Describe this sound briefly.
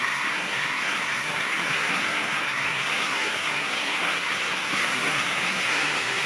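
Hailstorm.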